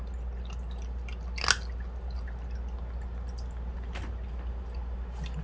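Cat crunching dry kibble from a stainless steel feeder bowl: scattered small crunches and clicks, the sharpest about one and a half seconds in, over a steady low hum.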